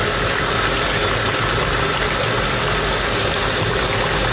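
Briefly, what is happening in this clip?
Donuts deep-frying in hot oil in a pan: a steady bubbling sizzle, with a few brief light clicks as the metal slotted skimmer touches the pan.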